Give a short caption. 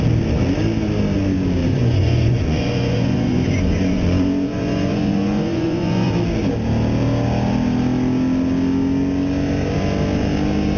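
BMW E30 race car engine heard from inside the cabin under hard acceleration.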